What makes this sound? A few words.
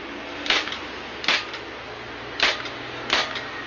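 staple gun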